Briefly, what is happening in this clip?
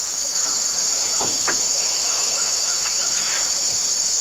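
Steady, high-pitched insect chorus droning without a break, with a few faint scattered clicks.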